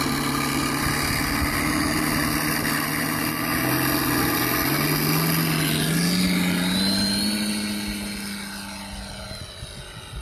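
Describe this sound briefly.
Electric RC P-47 Thunderbolt model's onboard Mr RC Sound 4.1 system playing a simulated radial-engine sound through its transducer speakers, mixed with propeller noise.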